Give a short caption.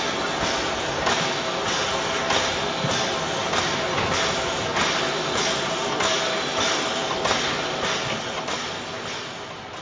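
Narrow-gauge 2-10-2 steam tank locomotive pulling away from a standstill.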